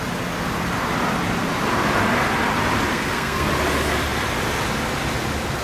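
Suzuki GSX1100S Katana's air-cooled inline-four running steadily through a PEGASUS hand-bent 4-into-1 steel exhaust with a straight-through aluminium silencer, heard close to the silencer.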